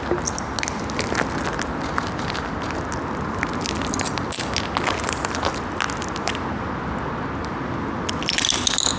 Inside an abandonded hangar in the Wasteland along the rail tracks near Weststation. You can hear the trains and traffic from the inside of the huge hall and the broken pieces of glass that I was walking on.
Molenbeek-Saint-Jean, Belgium